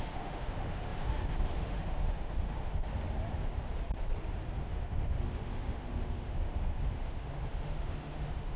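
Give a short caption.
Wind buffeting the microphone over the steady drone of boat engines and the wash of waves in an ocean inlet.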